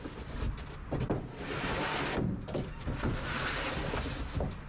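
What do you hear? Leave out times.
Plastic produce crates and cardboard boxes being handled, stacked and shoved around a produce trailer.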